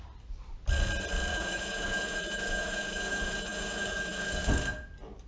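A timer alarm ringing steadily for about four seconds, starting abruptly about half a second in and cutting off near the end: the signal that the stew's remaining cooking time is up.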